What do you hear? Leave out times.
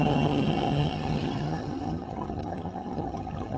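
Scuba diver breathing through a regulator, heard underwater.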